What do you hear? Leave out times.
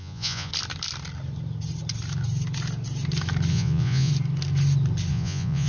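Diton aerosol spray paint can spraying a clear coat, a crackly hiss in spurts with short pauses.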